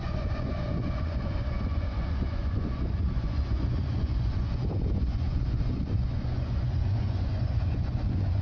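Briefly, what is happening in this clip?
Union Pacific double-stack container train passing at speed.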